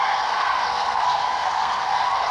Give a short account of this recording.
During their autumn migration northern Europe's cranes gather in tens of thousands at Linum to feed and rest before continuing their journey southwards to Spain. During daylight hours the birds disperse to the surrounding farmlands, but just before dusk, with meticulous punctuality, they return in great numbers to a small area of fields and pools close to the village to roost. It is an amazing sight accompanied by wonderful, evocative sound. Wave after wave of birds in flocks 20 to 80 strong pass overhead in ever evolving V-formations trumpeting as they fly. Equally punctually, crowds of human birdwatchers congregate to see them. Most enjoy the spectacle in silence, but there are always a few murmuring on phones or chatting throughout. Tegel airport is near by and the Berlin/Hamburg motorway just a kilometer away. Heavy trucks drone along the skyline. Tall poplar trees line the paths and yellowing leaves rustle and hiss in the wind. Cows bellow across the landscape.